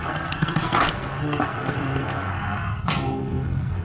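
Utility knife slitting the packing tape on a cardboard box: scratching and scraping against the cardboard, broken by a few short sharp clicks and knocks, the loudest about three seconds in.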